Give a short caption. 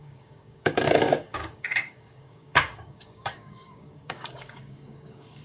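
Wooden spatula stirring rice in a large pot, knocking and scraping against the pot's metal side.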